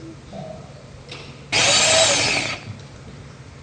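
Countertop blender motor run in a burst of about a second, starting just before the middle, with a whine that falls in pitch while it runs.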